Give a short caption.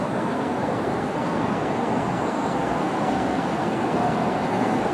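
Bombardier R62A subway train running away along the elevated track, a steady noise of steel wheels on the rails with a few faint, brief high squeals.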